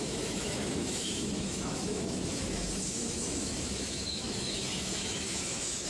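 Subway train pulling into the station alongside the platform: a steady, loud rumble of steel wheels on the rails, with faint high squeals near the end as it slows.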